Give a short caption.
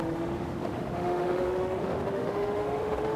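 Onboard sound of a sport motorcycle lapping a race track: the engine runs hard under a steady rush of wind noise.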